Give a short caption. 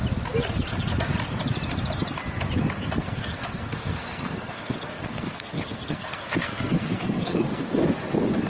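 Draft horses' hooves clip-clopping on an asphalt road at a walk as they draw a wooden horse-drawn caravan.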